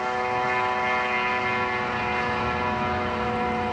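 Drag-racing snowmobile engine held at full throttle, a loud, steady high-pitched note that barely changes pitch as the sled runs down the strip at about 130 mph.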